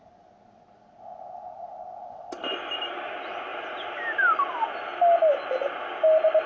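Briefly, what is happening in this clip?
Receiver audio from a Ten-Tec Century 21 CW transceiver being tuned across a band.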